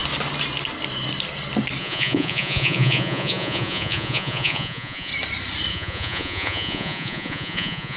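Baby monkey chewing food, its mouth making many small quick smacking clicks, over a low steady hum.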